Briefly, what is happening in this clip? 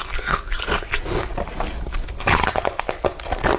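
Close-miked crunching bites and chewing of a frozen purple treat: a dense, uneven run of crisp crunches and crackles.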